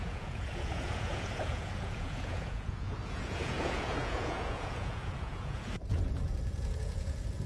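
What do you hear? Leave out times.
Ocean surf.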